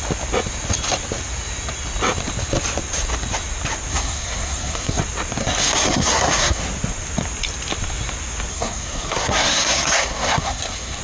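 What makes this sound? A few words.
pen on paper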